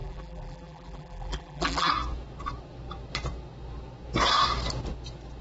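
A spoon stirring sticky, honey-glazed baby squid around a nonstick wok off the heat, so there is no sizzle: a few short, wet scraping strokes a couple of seconds apart, with light clicks of the spoon between.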